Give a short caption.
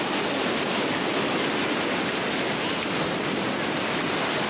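Ocean surf washing steadily over the shallows, with wind buffeting the microphone.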